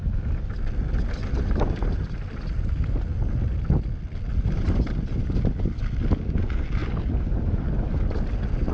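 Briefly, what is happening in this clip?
Wind rushing over the camera microphone and mountain-bike tyres rolling fast over dirt and loose gravel on a downhill descent. Scattered clicks and knocks from the bike rattling over rocks and bumps run through it.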